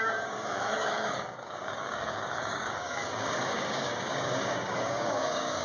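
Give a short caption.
Demolition derby cars' engines running and revving together as a dense, continuous din.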